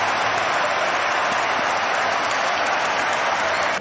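Football stadium crowd cheering and applauding a goal just scored: a steady, dense roar of many voices and hands with no single voice standing out.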